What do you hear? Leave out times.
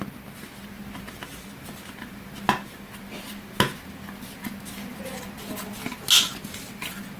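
Handling noises of a metal tin with a plastic spout and a small glass jar.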